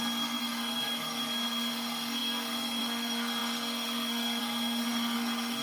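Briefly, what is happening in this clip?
FABtotum Personal Fabricator's milling spindle running steadily with a high whine and a lower hum, its fine bit cutting into a copper-clad PCB.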